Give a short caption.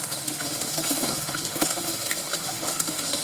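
Steady sound of running, trickling water.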